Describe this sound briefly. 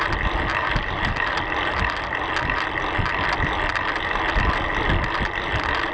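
Bicycle riding on asphalt: the knobby fat-bike tyre hums on the pavement while wind buffets the bike-mounted camera's microphone.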